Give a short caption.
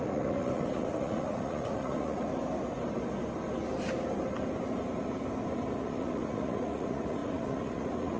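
Monarch 612 tool room lathe running with its spindle turning at about 330 RPM and the carriage power feed engaged. The geared drive gives a steady hum with an even gear whine, and there is an occasional light click.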